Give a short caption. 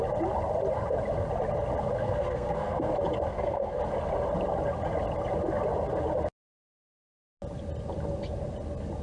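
Underwater pool sound picked up by a submerged camera.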